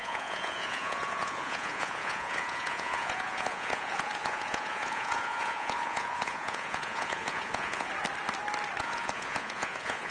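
Theatre audience applauding steadily in dense clapping, with scattered cheers rising above it.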